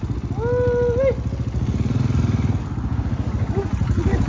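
Dirt bike engines running at idle and low speed close by, a steady rapid putter. About a second in, a short voice call is held briefly and rises at the end.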